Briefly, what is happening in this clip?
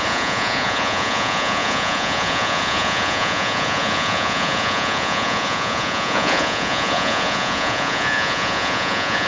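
Caterpillar C12 inline-six diesel of a semi truck running steadily to power its knuckle boom crane's hydraulics, with a steady high whine over the engine and a few short clicks as the boom is moved.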